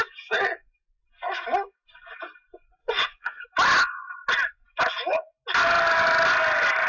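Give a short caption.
Short wordless vocal sounds from a person, coming in bursts with pauses between them.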